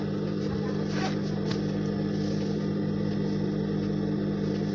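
A steady machine hum, with soft rustling of fabric being handled and a single light tick a little under two seconds in.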